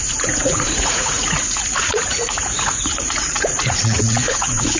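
Water trickling and splashing around a kayak as it is paddled along the river, with scattered small drips and knocks against the hull.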